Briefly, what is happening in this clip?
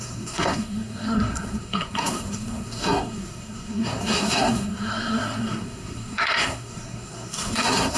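A hand rubbing back and forth along a turned wooden spindle on the lathe.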